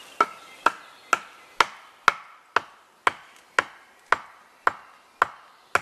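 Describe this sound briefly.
Hatchet chopping a point onto a wooden stake against a log: sharp, separate chops.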